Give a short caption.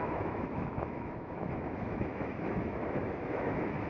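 Wind buffeting the microphone of a camera on a moving bicycle, over steady road noise.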